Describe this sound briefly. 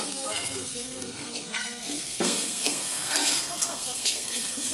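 Minced pork and dried shrimp sizzling in hot oil in an iron wok, stirred with a metal spatula that scrapes and clinks against the wok again and again.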